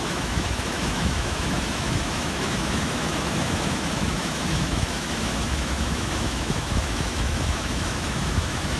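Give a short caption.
Ryko SoftGloss MAXX rollover car wash running a wash cycle: a steady rush of water spray mixed with the spinning foam brushes.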